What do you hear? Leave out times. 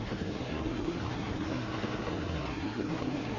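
Kawasaki Ninja 1000SX's inline-four engine running steadily at over 200 km/h in sixth gear, mixed with a heavy wind rush on the microphone.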